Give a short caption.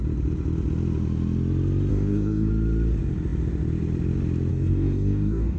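Motorcycle engine accelerating through the gears, heard from the rider's seat. The engine note climbs, drops at each upshift and climbs again, several times over.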